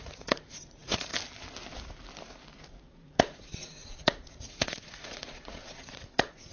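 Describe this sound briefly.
Dyed gym chalk blocks being crushed and crumbled by hand, with irregular dry crackles and snaps as the chalk breaks and the powder crunches.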